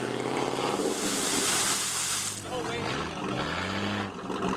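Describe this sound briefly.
Jeep engines revving in repeated rising surges under load during a tow-strap recovery, with mud tyres spinning and throwing mud in deep clay.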